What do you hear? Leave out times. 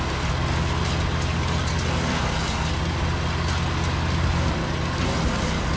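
The engine of a compact GTS1500E wood chipper running steadily at speed with nothing being fed in, its cutter spinning empty.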